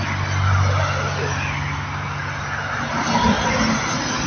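Road traffic going by: a steady engine hum, then a minivan passing close by, loudest a little under three and a half seconds in.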